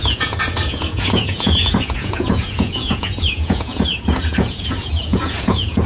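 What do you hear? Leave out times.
Chickens in the background.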